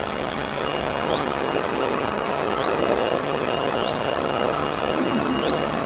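Steady rushing outdoor noise with short bird chirps every second or so and a faint high beep repeating on and off.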